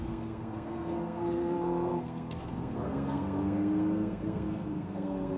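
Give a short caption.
E36 BMW M3's inline-six engine heard from inside the cabin, revving up and easing off again and again through the bends.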